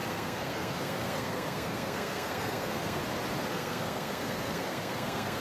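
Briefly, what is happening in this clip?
Rushing whitewater, a loud, even, unbroken noise with no other events standing out.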